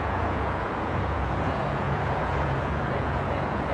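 Steady outdoor traffic and vehicle noise with a low engine hum that comes up about a second in, and indistinct voices in the background.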